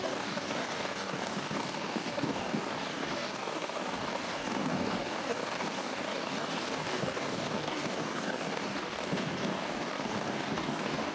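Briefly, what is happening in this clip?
Consumer fireworks going off close by: a steady, dense hiss and crackle of firing sparks.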